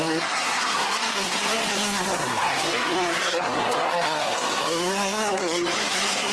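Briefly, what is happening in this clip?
Subaru Impreza rally cars' turbocharged flat-four engines revving hard at full attack on a tarmac stage. The engine note climbs and drops again and again as they shift and lift for corners.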